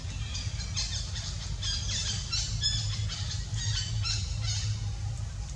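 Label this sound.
bird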